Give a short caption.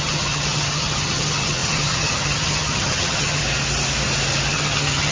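Pressure washer running steadily, with the engine's even drone under the hiss of the high-pressure water jet from a wand striking the concrete patio.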